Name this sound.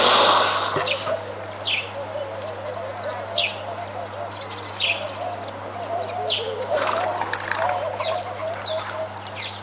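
elephant drinking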